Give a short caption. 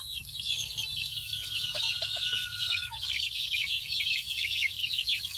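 Many chicks peeping without pause in high, overlapping cheeps, with hens clucking now and then and scattered knocks.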